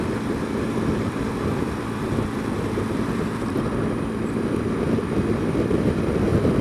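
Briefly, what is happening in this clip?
Honda Dio scooter under way on a city road.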